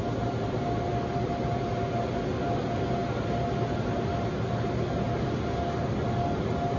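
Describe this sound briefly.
Seoul Metro subway train running at speed, heard from inside the car.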